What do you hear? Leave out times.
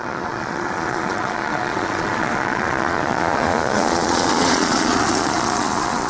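Southern Class 377 electric multiple unit passing over a level crossing.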